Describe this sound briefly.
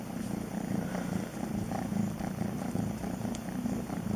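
Young tabby kitten purring steadily, a continuous low pulsing rumble, while wrapped in a terry towel.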